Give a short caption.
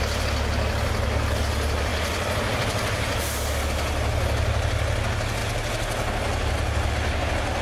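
Diesel freight locomotive engine running heavily as it crosses at low speed, with a deep, steady throb. After a cut there is a steady rumble and hiss.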